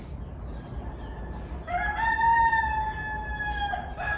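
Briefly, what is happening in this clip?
Roosters crowing.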